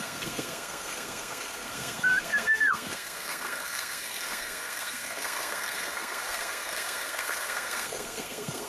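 Low, steady outdoor hiss, with one short high whistling call about two seconds in that holds its pitch briefly, steps up, then drops away.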